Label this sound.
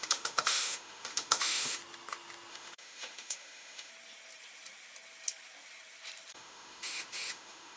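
electric screwdriver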